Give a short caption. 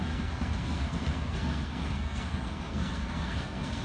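TEM14 shunting diesel locomotive pulling away along the track: a steady low diesel rumble that slowly grows fainter.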